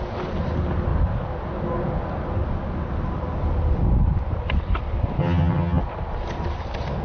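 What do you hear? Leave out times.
Wind buffeting the microphone: a rough low rumble that swells and eases with the gusts.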